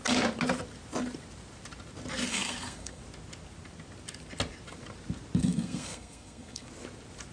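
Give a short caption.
Small flush cutters snipping the plastic ties of model railroad track, back-cutting them at the rail ends. A handful of sharp clicks are spread through it.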